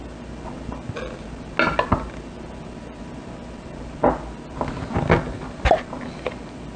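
Handling clicks and knocks of a glass jar with a twist-off metal lid being gripped and wrenched open, and a metal spoon set clinking into a glass tumbler. A few sharp taps come about two seconds in, then a run of clicks from about four seconds on, the loudest near the end with a short ring.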